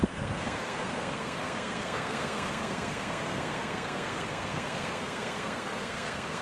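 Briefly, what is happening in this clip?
Surf from rough sea waves breaking and washing in as a steady, dense rush.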